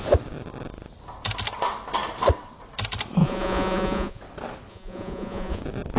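Irregular clicks, knocks and metallic rattles of a motorcycle being handled, with short runs of rapid ticks about one and a half and three seconds in.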